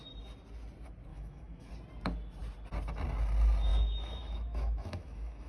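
Rustling and scraping of embroidery thread being drawn through cloth stretched tight in a hoop, with fingers handling the fabric, and one sharp click about one and a half seconds in. The rustle is loudest a little past halfway, as the thread is pulled taut.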